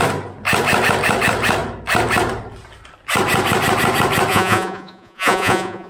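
Airsoft rifle firing five full-auto bursts of rapid clicking shots, the longest lasting over a second.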